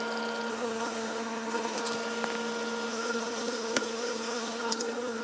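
Steady hum of an air conditioner unit, with a few faint clicks from a trigger spray bottle as degreaser is sprayed onto an oil pan. About five seconds in, a louder hum of a different pitch cuts in.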